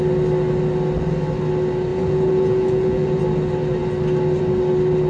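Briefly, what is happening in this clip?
Steady cabin noise inside an Airbus A320 airliner taxiing on the ground: the jet engines at taxi idle and the cabin air system make a continuous hum with two held tones, one low and one mid-pitched.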